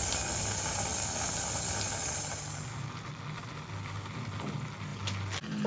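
Steady hiss of stovetop noodle cooking, fading about two and a half seconds in, with a few light clicks near the end.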